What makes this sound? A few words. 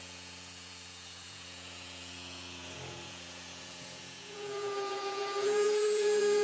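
orbital sander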